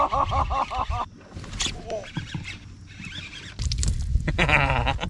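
Anglers laughing and hollering in excitement over a hooked fish, in two loud outbursts, the second about three and a half seconds in. Wind rumbles on the microphone throughout.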